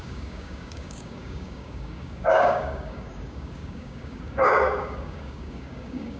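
A dog barking twice, about two seconds apart.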